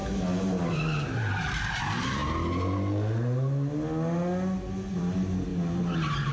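Race car's engine revving up and dropping back twice as it is driven hard through a cone slalom course, with tyres squealing in the turns, about one and a half seconds in and again near the end.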